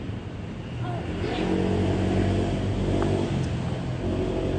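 A motor vehicle engine running steadily, its low hum swelling about a second in and staying loud.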